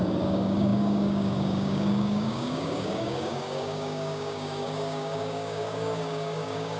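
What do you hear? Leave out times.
Modified pulling tractor's engine revving up in steps as it launches the sled.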